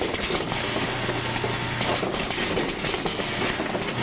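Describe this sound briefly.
Automated assembly machine running.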